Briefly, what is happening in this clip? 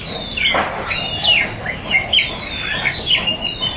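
Small birds chirping over and over, many short downward-gliding chirps, with a few sharp clicks among them.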